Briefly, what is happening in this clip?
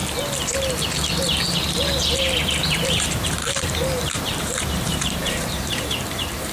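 Australian kelpie chewing a lamb sparerib, with a few sharp crunches of bone.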